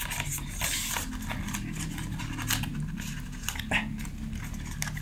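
Paper-and-card packaging of an Apple phone case being handled and pulled open: rustling and scraping with scattered light clicks, and a short tearing hiss about half a second in.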